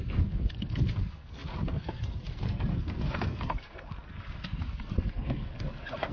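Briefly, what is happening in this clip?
Wind buffeting the microphone over sea water sloshing against a small outrigger boat, with light clicks and rustles from a nylon gill net being picked through by hand.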